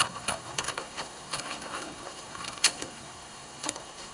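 Small metal clicks and light rattles as the top half of a LaRue LT150 mount ring is handled and seated over the red-dot sight's tube, in an irregular run of taps with one sharper click about three seconds in.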